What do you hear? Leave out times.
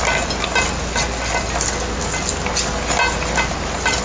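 Wire balloon whisk beating a thick flour batter in a stainless steel bowl.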